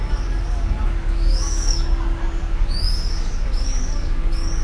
Corso Roma, Serra De Conti AN, Italia - the stroller and the truck
Ambience of the street, a stroller coming form distance and a truck passing very noisy and loud.
(Binaural: Dpa4060 into Shure FP24 into Sony PCM-D100)